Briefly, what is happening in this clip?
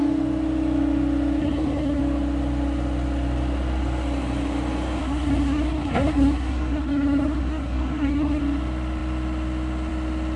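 John Deere 325G compact track loader's diesel engine running steadily.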